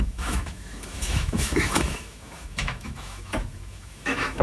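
Rustling and light knocks of things being handled and moved about, with one dull thump near the end.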